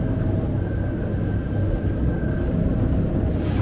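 Bakery machinery running with a steady mechanical rumble and hum, a few faint steady tones riding over it. A brief hiss cuts in about three and a half seconds in.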